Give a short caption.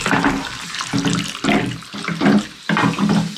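Water poured in a stream from an aluminium kettle into a wok of thick besan dal, splashing into the mixture while it is stirred.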